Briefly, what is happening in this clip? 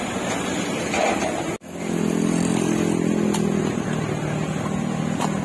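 Steady street noise.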